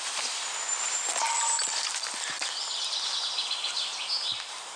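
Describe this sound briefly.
Footsteps and rustling on a forest floor of needles and dry twigs, with sharp twig snaps.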